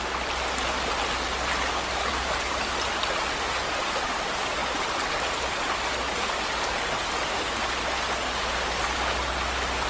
Soundscapes > Nature
20250519 12h35 Albi - Lechappee vert - Niveau Est cimetière-Planques
Subject : Date : 2025 05/May 19 around 13h Location : Albi 81000 Tarn Occitanie France Weather : Hardware : Zoom H2n on a "gooseneck/clamp" combo for action cams. Processing : Trim and normalised.
81000, Afternoon, albi, ambience, Early-afternoon, France, Occitanie, urbain-nature, urbain-park, Zoom